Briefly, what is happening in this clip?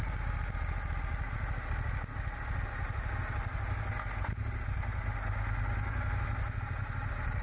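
Triumph Bonneville T120's parallel-twin engine running under way. Its pitch drifts slowly up and down with road speed.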